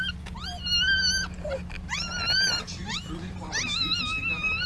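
Newborn Pomsky puppies crying: four high-pitched cries, each sliding up at the start and then held for about half a second to a second, over a steady low hum.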